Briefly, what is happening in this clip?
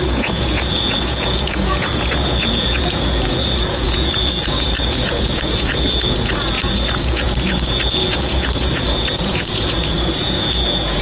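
Tabby kitten chewing a freshly caught mouse: many small irregular crunching clicks, over a steady high-pitched tone.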